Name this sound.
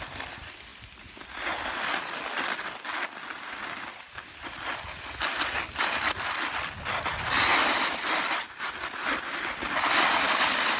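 skis on snow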